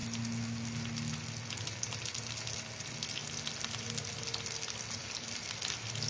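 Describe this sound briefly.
Salmon and brussels sprouts sizzling in an electric skillet, a steady crackling hiss.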